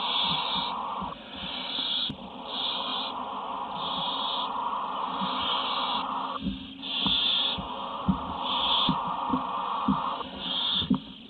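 Barn owl chicks giving their hissing, snore-like begging calls: short high hisses about once a second over a longer, lower hiss that breaks off briefly a few times. A few soft knocks and scratches of movement on the nest floor, the loudest near the end.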